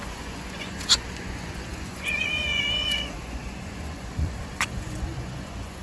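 Tabby cat meowing once, a level call of about a second, with two sharp clicks before and after it over a low background rumble.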